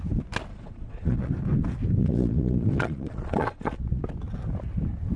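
Split firewood being handled and set down, the pieces knocking together in several sharp wooden clacks, the loudest about three and a half seconds in, over a continuous low rumbling noise.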